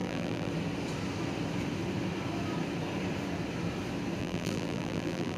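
Indian Railways express passenger coaches rolling slowly past a platform: a steady rumble of wheels on the rails, with a few faint clicks.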